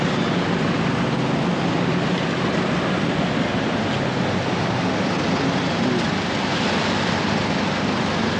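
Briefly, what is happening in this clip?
Steady city street traffic.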